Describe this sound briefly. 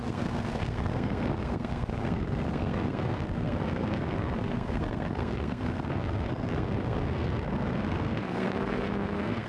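Drone motors and propellers buzzing steadily, with wind rushing over the microphone.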